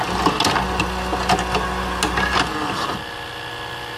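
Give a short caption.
VCR mechanism loading and starting a tape: a series of sharp clicks and clunks over a steady motor hum.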